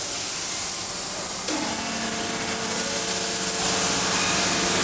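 Factory machinery running with a steady high hiss; about two seconds in, a machine starts up and settles into a steady hum with several fixed tones.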